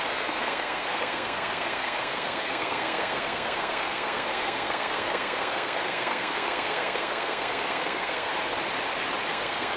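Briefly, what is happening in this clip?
Steady rushing of water pouring over waterfalls and through rapids, an even unbroken roar of white water.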